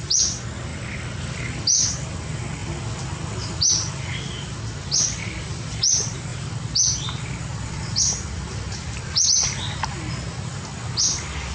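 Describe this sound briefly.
A bird chirping over and over.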